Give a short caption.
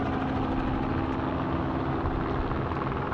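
Trophy truck engines running loud as the off-road race trucks roll across the dirt, with abrupt changes in sound where separate shots are cut together.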